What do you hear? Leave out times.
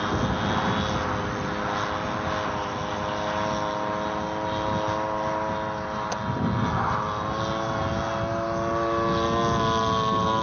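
Engine and propeller of a small biplane flying overhead: a steady pitched tone that wavers and shifts in pitch as the plane passes and turns.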